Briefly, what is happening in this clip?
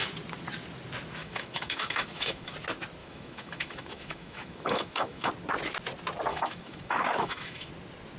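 Paper and clear plastic overlay sheets handled on a tabletop diagram: scattered crackles and taps as sheets are lifted off and laid down.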